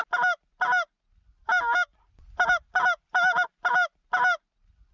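Mouth-blown goose call sounding a run of about a dozen short honks and clucks in quick bunches, each note breaking in pitch, with short silences between.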